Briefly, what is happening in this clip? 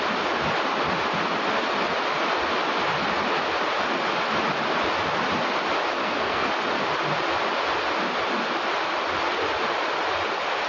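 Kitchen tap running steadily into a stainless steel sink, the water splashing over leafy greens being rinsed under it.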